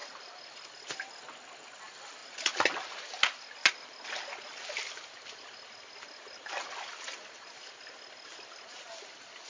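Water splashing in a shallow stream as a person works in it by hand and foot, with a few sharp splashes about three seconds in, over a faint trickle of running water.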